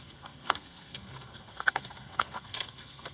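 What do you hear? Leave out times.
Scattered light clacks and taps of split bamboo slats knocking against each other and the bamboo frame as they are handled and laid in place, at irregular intervals with a small cluster near the three-quarter mark.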